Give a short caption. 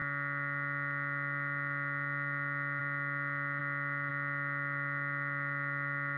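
Electric motor and propeller of an FPV flying wing running in flight, a steady whining hum.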